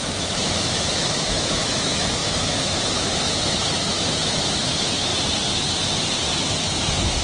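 Partly frozen waterfall: water falling down an ice-covered rock face into its plunge pool, a steady loud rush with spray.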